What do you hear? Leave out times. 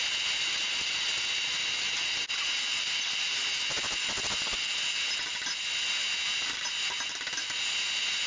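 Hand hammer striking a hot 5160 steel knife blade on an anvil during forging.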